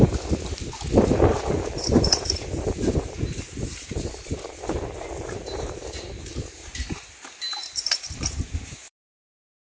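A girth strap's metal buckle being jiggled and rattled beside a horse, giving irregular knocks with a few light clinks, the noise the horse is being taught to link with food. The sound cuts off suddenly about eight and a half seconds in.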